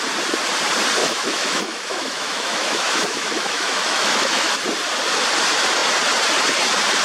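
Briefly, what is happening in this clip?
Niagara Falls pouring over its brink: a steady, loud rush of falling water.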